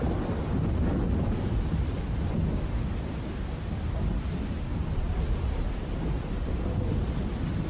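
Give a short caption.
Thunderstorm: a steady hiss of rain with deep thunder rumbling, swelling and fading.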